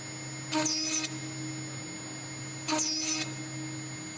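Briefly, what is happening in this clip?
CNC router spindle running with a steady whine while drilling a row of small holes in a metal bar with a thin bit.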